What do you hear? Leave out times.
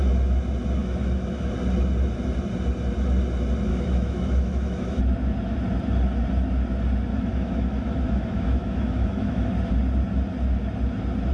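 Steady cockpit noise of an A-10 Thunderbolt II in flight: a loud, even rumble from its two TF34 turbofan engines and the airflow.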